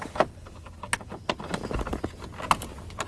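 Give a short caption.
Irregular light clicks and small rattles of a nut driver with a Torx bit working screws out of a car's plastic instrument cluster and dash.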